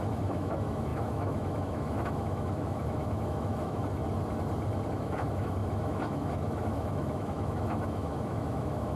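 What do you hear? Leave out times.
Hoover Visiontech Infinity VTV581NC tumble dryer running on its Rapid 40 drying programme: a steady hum from the motor and fan as the drum turns with a bathmat tumbling inside.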